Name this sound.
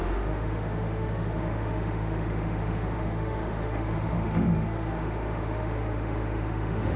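tractor engine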